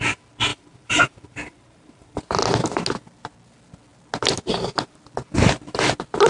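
Handling noise from a hand rubbing against a phone case: irregular short scrapes and squeaks, growing more frequent and louder about halfway through.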